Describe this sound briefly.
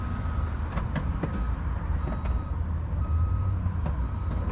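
Heavy truck's diesel engine running with a deep, steady rumble.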